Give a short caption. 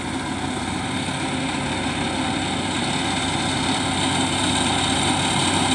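Kubota rice combine harvester running steadily as it cuts.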